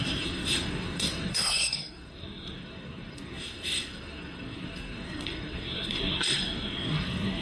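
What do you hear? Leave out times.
Scattered metallic clinks and taps of a spanner and loosened bolts and washers on a TVS Victor motorcycle's cylinder head as the head bolts are undone, some with a short ringing note.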